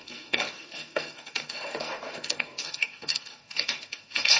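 Light, irregular metal clicks and rattles of a Porsche G50 pedal assembly being worked apart by hand: the pedal arm, coil return spring and bushings shifting on their pivot shaft. A louder cluster of clinks comes near the end.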